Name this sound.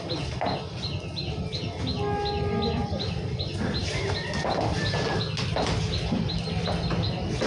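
bird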